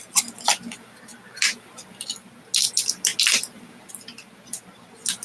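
A small foil sachet crinkling and tearing as fingers pull it open by hand. Short crisp crackles come about once a second, with a longer run of crinkling about two and a half seconds in.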